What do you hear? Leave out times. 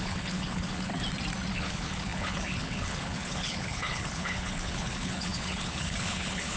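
Swamp ambience.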